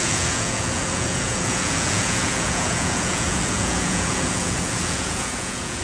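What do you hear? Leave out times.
Steady machine-shop noise, a continuous rumble and hiss.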